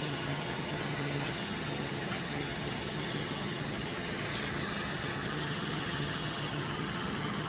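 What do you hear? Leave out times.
Steady hiss with a faint, wavering high whistle that sweeps up and down a few times.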